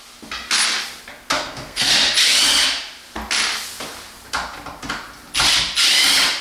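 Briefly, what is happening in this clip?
Small handheld drill unscrewing the fasteners of the ozone generator's top cover, its motor whirring up in a series of short bursts. The housing is being opened to reach the ozone cell plates for cleaning.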